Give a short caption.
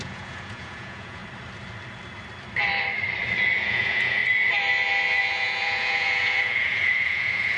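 Model freight train cars rolling steadily along the track.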